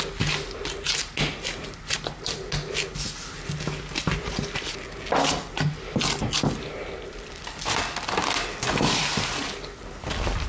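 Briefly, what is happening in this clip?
Kitchen work sounds while making bread: scattered taps, clicks and handling noises.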